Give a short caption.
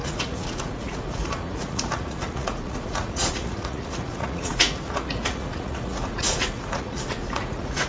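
Close-up eating sounds of corn on the cob: irregular crisp crunches, wet clicks and crackles as kernels are bitten off the cob and chewed.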